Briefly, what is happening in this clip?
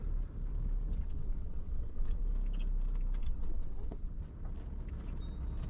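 Camper van engine running, heard from inside the cab while driving slowly over sandy ground, with light clicks and rattles from the cabin.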